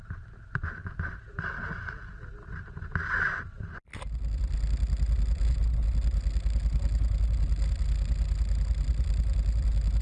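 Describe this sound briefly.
Can-Am Commander 1000 side-by-side's V-twin engine running as it drives.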